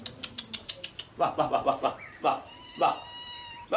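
Kitten mewing several times, the last a long steady mew near the end, as it waits to be bottle-fed. A quick run of soft clicks comes in the first second.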